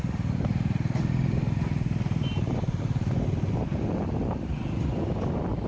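Motorcycle engine running steadily under way, heard from on the moving bike as a continuous low, pulsing drone.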